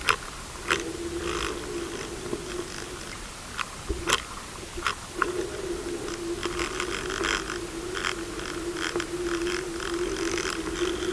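Underwater sound from a camera on a fishing line as a lure is retrieved: a steady low hum with scattered sharp clicks and crackles, the loudest click about four seconds in.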